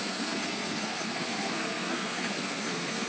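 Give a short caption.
Floodwater from heavy rain rushing down a swollen river channel past a bridge.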